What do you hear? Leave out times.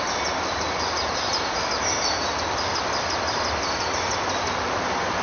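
Steady background ambience, an even noise with no speech.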